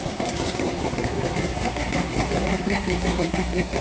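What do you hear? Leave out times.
Several classic cars and hot rods driving slowly past one after another, their engines running at a low idle.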